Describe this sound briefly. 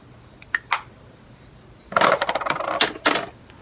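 Small hard makeup containers being handled.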